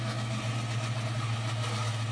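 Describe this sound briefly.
A 2004 Ford Mustang GT's 4.6-litre V8 idling with the clutch pedal out, carrying a horrendous clutch noise that the owner and his mechanic trace to a failing throwout bearing or pilot bearing.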